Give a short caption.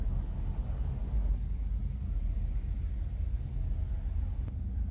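Low, steady rumble of an idling car engine.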